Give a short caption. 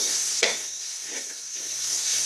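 Chopped garlic and pork sizzling in hot oil in a metal wok while a metal spatula stirs and scrapes it, with repeated clicks of the spatula on the pan.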